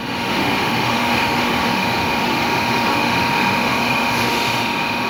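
Air-conditioner outdoor unit starting up within the first half second, its contactor nudged in by hand, then the compressor and condenser fan motor running steadily with a constant hum while the refrigerant charge goes in.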